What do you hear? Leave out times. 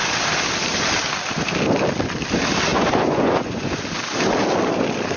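Wind rushing over a handheld camcorder's microphone as the skier moves downhill at speed, mixed with the hiss of skis sliding over groomed snow.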